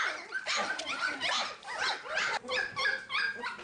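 Standard poodle puppies yipping and whimpering in short, high-pitched calls, which settle into a steady run of about three yips a second in the second half.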